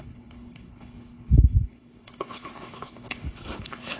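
Plastic model car parts handled in the hands, with one dull knock about one and a half seconds in, then light scratching and clicking of plastic against skin and fingernails.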